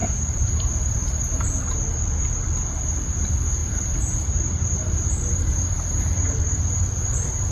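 Crickets chirring in a steady, high-pitched chorus over a low, steady rumble.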